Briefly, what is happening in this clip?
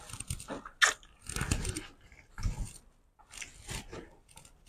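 Close-miked wet chewing and lip-smacking of a mouthful of rice mixed with salmon soup, coming in irregular bursts with short pauses between them.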